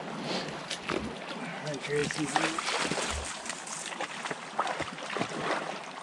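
Shallow brook water sloshing and splashing irregularly as a dog and a person wade through it.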